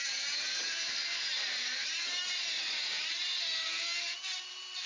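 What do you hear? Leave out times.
Hand-held cut-off grinder slicing through a rusted body-to-frame bolt.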